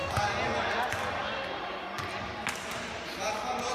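A futsal ball being kicked and bouncing on a wooden sports-hall floor under children's voices, all echoing in the hall; one sharp, loud strike of the ball comes about two and a half seconds in.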